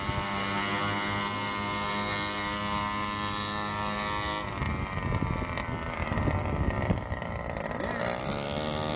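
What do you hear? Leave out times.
Two-stroke moped engines running hard at high revs, one of them a Yamaha Neos running without its exhaust pipe. The pitch shifts and sweeps as the throttle changes, most clearly a little past the two-thirds mark.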